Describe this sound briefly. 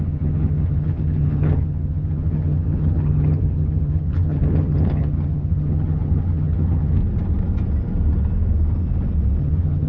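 Inside a moving vehicle: a loud, steady low rumble of engine and tyres on the road, with a few faint knocks and rattles.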